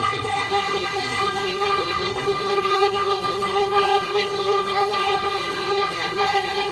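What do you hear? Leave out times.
5-axis CNC wood-carving machine's spindle whining at a steady high pitch while its cutter mills a relief into a wooden board, over the rasp of wood being cut.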